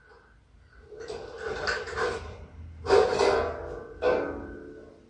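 A person's voice making breathy, drawn-out vocal exhalations, like sighs: three of them, each about a second long, starting about a second in.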